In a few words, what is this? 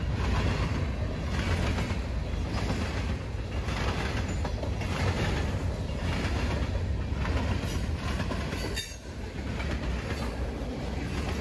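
freight train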